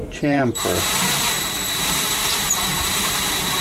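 Power drill spinning a step drill bit against the edge of a wheel stud hole in a rear hub flange, cutting a small chamfer; it starts just under a second in and runs steadily with a constant high whine.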